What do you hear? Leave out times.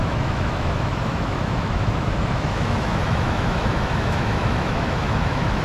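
Steady rushing of the Virgin River flowing alongside the trail.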